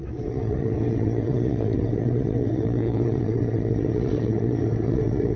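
Low wind rumble on the microphone for under a second. Then a steady mechanical hum with a low drone starts and holds evenly.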